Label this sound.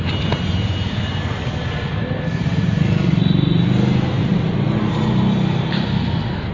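engine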